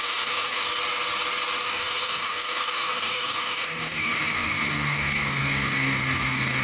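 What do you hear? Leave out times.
Angle grinder grinding down the tabs of an aluminium Shimano XT crank spider. The motor runs at full speed.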